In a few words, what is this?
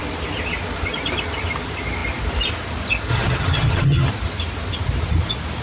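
bird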